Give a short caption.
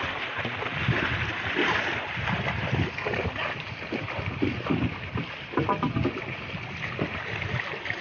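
Shallow seawater splashing and lapping around a small wooden outrigger boat, with irregular knocks and rustles as men handle the net in it.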